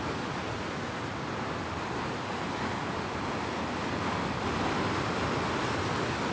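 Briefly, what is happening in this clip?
Rough winter surf of the Sea of Japan breaking and churning among rocks.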